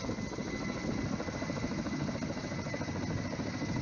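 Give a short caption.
Kamov Ka-32 firefighting helicopter flying close by: its coaxial rotors and turbine engines make a loud, steady noise with a steady high whine on top.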